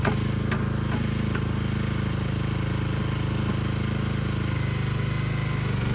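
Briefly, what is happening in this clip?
Small gasoline engine of a Central Machinery towable backhoe running steadily while its hydraulics work the digging arm.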